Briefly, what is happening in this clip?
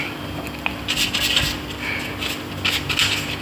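Pastry brush dabbing and stroking water onto sheets of fyllo pastry, with faint, irregular papery rustling and brushing strokes as the thin sheets are pressed together.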